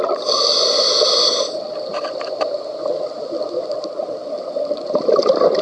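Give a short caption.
A scuba diver breathing through a regulator underwater.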